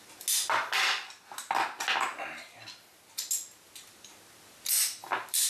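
Sharp metallic clicks and clacks of mole grips (locking pliers) being adjusted and clamped onto a heavy copper cable terminal to crimp it, in short clusters about half a second in, around one and a half seconds in and near the end.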